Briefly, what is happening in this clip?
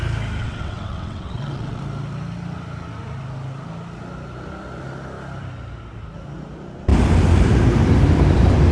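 Riding pillion on a motorbike taxi through traffic: wind rushing on the microphone over the motorbike's running engine and the surrounding traffic, loud and steady.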